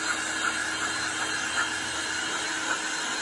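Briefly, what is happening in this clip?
Electric blower running steadily with a rush of air and a constant hum, used to blow or draw dust out of a tractor cab air filter element.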